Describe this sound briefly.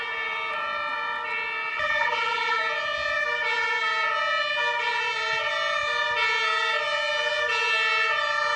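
Two-tone sirens of several German fire engines, alternating high and low, their patterns out of step with one another. They grow steadily louder as the convoy approaches.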